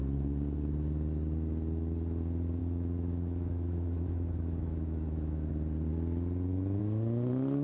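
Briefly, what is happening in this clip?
Suzuki GSX-S1000's inline-four engine breathing through an Arrow aftermarket muffler, heard from the rider's seat.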